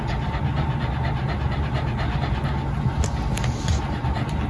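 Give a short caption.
Shiba inu panting steadily with its mouth open.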